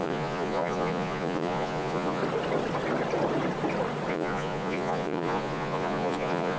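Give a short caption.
Boat motor running underway, with water rushing past the hull.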